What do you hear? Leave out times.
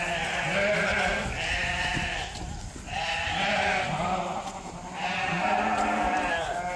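Several sheep bleating over and over, their calls overlapping and each one wavering in pitch.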